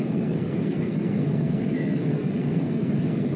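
Steady low rushing drone of jet engines and airflow inside an airliner's cabin in flight.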